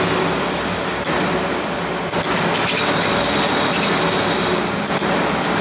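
Computer mouse clicking: a few single clicks, with a quick run of clicks about two to three and a half seconds in, over a faint steady hiss.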